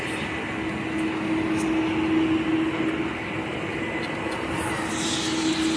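Jet airliner landing, its engines heard at a distance as a steady roar, with a constant low hum throughout.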